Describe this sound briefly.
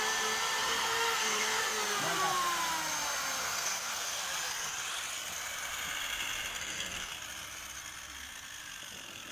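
An electric hand planer and an angle grinder running together on one 450 VA household supply through a capacitor add-on, without the meter tripping.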